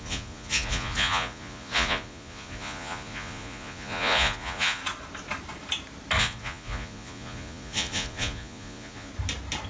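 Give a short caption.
Irregular clicks and light knocks of hard plastic being handled: the body of a Bruder John Deere 9620RX model tractor turned over and worked by hand while its motor wires are threaded through.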